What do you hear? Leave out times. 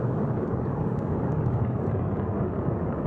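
Delayed sound of a Delta II rocket's engines reaching a distant viewing site after liftoff.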